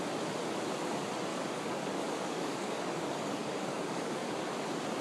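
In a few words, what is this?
river rapids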